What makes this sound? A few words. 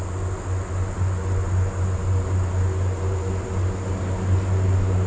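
insects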